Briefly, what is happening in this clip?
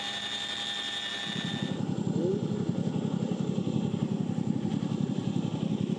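CH-47 Chinook tandem-rotor helicopter. Heard inside the cabin, it makes a steady high-pitched whine over engine and wind noise.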